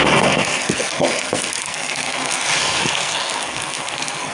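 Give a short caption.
Broccoli, capsicum and egg omelette batter hitting hot oil in a frying pan.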